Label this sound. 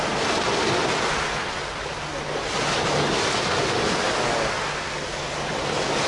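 waves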